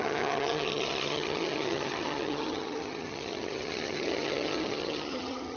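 A pack of NASCAR Cup stock cars' V8 engines running at speed as they pass, the engine pitch slowly falling as the cars go by.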